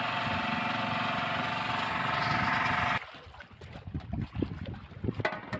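Small portable generator engine running steadily, a constant hum with an even tone. About three seconds in it cuts off abruptly, giving way to quieter irregular knocks and bumps of handling on deck with wind noise.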